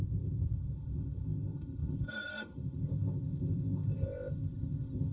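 Steady road and engine rumble heard from inside a car in city traffic, with a vehicle horn honking once briefly about two seconds in and a fainter, higher-pitched horn about a second and a half later.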